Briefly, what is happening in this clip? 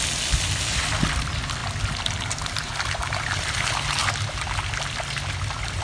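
Steady trickling and splashing of water over a flooded, freshly poured concrete slab, with a low rumble underneath.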